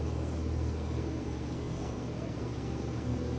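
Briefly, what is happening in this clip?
A motor running steadily with a low hum over background noise.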